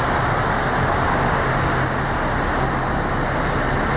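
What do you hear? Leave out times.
Steady road-traffic noise at a railroad grade crossing.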